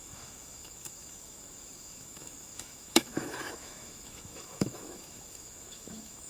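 A steel ladle knocking lightly against the pan a few times as banana pieces in coconut milk are stirred and lifted. The sharpest knocks come about two and a half and four and a half seconds in. A steady high insect drone runs underneath.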